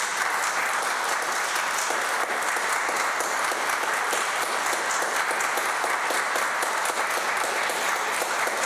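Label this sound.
applause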